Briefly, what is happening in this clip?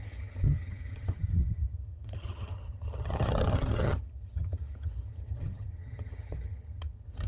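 Cardboard shipping case being handled and unpacked, sealed card hobby boxes slid out and set down in a stack.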